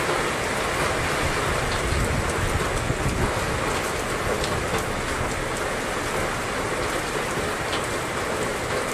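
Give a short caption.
Heavy rain pouring steadily, a dense even hiss.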